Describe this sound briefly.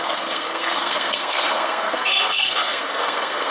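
Construction-site noise during a concrete pour: steady machinery noise with a few sharp knocks.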